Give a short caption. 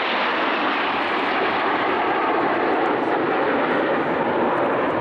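BAE Hawk T1 jets of the Red Arrows taking off in formation, their Adour turbofans running at full power in loud, continuous jet noise that rises and falls in pitch as the aircraft roll past and climb away.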